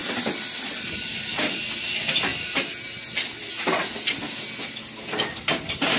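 Steady air hiss from the hoof-trimming chute's air-over-hydraulic controls as its levers are worked, with several sharp metal clanks near the end.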